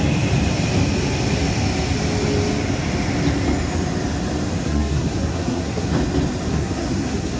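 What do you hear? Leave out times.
Shibayama Railway 3500-series electric train running through a tunnel, heard from inside the car: a steady rumble of wheels on rail and running gear.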